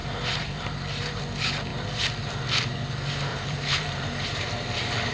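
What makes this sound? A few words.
pool pump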